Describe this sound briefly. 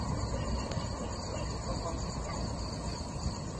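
Crickets chirping in a steady, fast-pulsing high trill over a low rumbling background.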